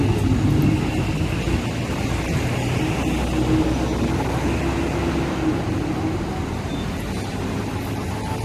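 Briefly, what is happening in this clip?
A CRRC supercapacitor tram passing on street track, heard as a steady low rumble mixed with road traffic noise.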